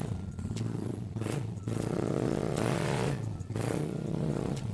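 Automatic Vespa scooter's single-cylinder four-stroke engine with a racing exhaust, just started, idling and revved with the throttle, the strongest rev building about two seconds in and dropping back near the end. The exhaust note is loud and aggressive.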